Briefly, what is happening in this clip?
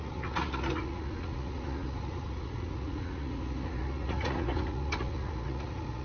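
JCB 3DX backhoe loader's diesel engine running steadily while the backhoe arm digs and swings, with scattered knocks and clanks from the working arm and bucket.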